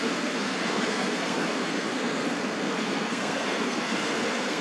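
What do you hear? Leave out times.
Steady rushing of surf breaking on a beach, swelling and easing a little.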